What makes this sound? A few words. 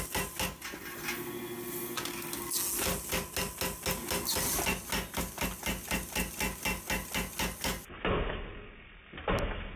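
power hammer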